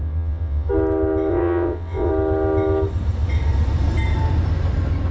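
Locomotive horn sounding two blasts of about a second each, separated by a short break, over the steady low rumble of a passing train.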